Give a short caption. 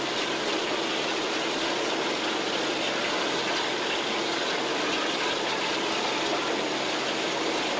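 Diesel-hydraulic locomotive and its train running through a tunnel, heard from an open window of the train: a steady engine drone over the rush of wheels on rail.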